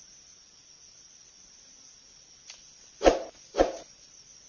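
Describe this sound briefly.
Insects droning steadily with a faint high-pitched buzz, broken by a few soft clicks.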